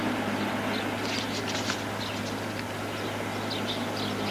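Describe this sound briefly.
Soundtrack of a film clip played back over loudspeakers.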